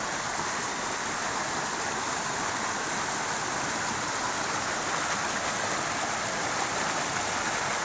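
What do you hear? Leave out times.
Small rocky stream rushing and splashing over stones.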